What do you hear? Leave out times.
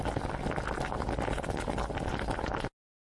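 Pot boiling hard.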